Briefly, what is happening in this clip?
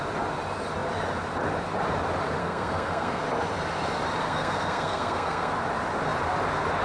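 Tram running along the track, heard on board.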